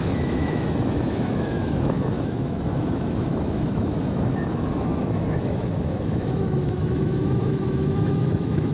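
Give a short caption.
Metroboard electric skateboard riding fast on asphalt: a loud, steady rumble of wheels on the rough road and rushing wind, with the electric motor's whine gliding up and down in pitch as the speed changes.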